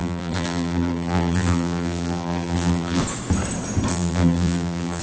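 Two large dogs play-wrestling on a hard floor: claws clicking and scrabbling in an irregular patter, with short dog vocal sounds mixed in.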